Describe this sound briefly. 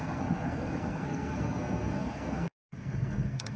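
Busy street-food stall ambience: a steady roar and hum with background chatter and a few light clinks of utensils.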